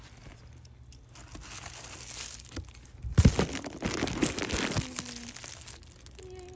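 Packaging being handled, crinkling and rustling, loudest about three to five seconds in, with a few knocks.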